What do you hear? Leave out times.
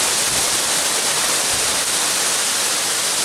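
Rushing water of a mountain stream cascading over rocks near its source.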